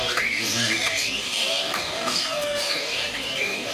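A busy chorus of many caged songbirds calling at once: overlapping short, high chirps and whistles that never stop.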